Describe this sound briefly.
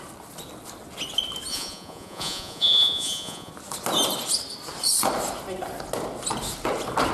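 Badminton rally: rackets hitting a shuttlecock in repeated sharp strikes, with sports shoes squeaking in short high chirps on the wooden gym floor as players lunge, and voices calling out.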